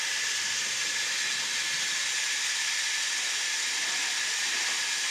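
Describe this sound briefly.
Band sawmill running without cutting: a steady, even whir and hiss with a faint constant tone.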